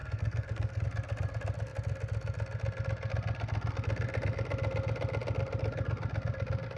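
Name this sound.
motorcycle engine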